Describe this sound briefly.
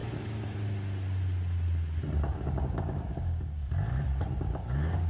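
Mercedes-Benz C200 (W205) engine revving through an Armytrix valvetronic exhaust, loud.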